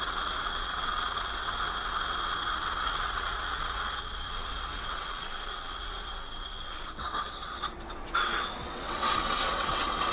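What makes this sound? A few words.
dental drill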